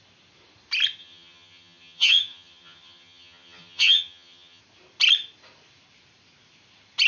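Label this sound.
budgerigar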